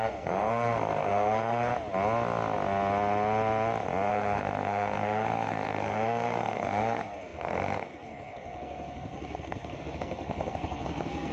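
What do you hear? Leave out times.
Two-stroke chainsaw cutting through a sengon log, its engine pitch wavering up and down as the chain bites.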